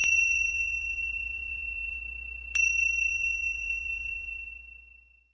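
A high, clear bell-like chime struck twice, about three seconds apart, each ring fading away slowly, over a faint low hum.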